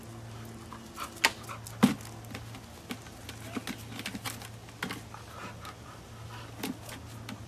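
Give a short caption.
Bulldog panting, with a few sharp clicks and taps.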